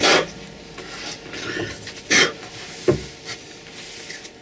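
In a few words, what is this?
power drill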